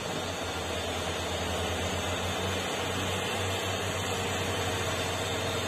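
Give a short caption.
Diesel engines of loaded cargo trucks running as they pass on the road, a steady low drone with road noise and no clear rise or fall in pitch.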